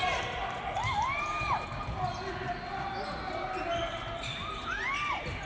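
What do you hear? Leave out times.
Basketball bouncing on a hardwood gym court during live play, with a few short squeaks of sneakers, over indistinct voices of players and spectators in the hall.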